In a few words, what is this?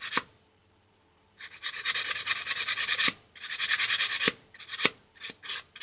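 scraping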